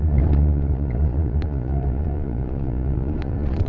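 Bus on the move: steady low engine and road rumble, with a few brief clicks and rattles.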